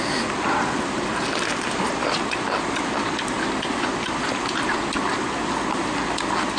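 Puppies chewing and biting at a grilled fish: irregular sharp clicks and smacks, a few a second, over a steady low hiss.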